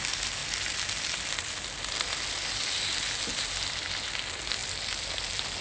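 Steak frying on the hot flat plate of a portable gas barbecue, a steady sizzle.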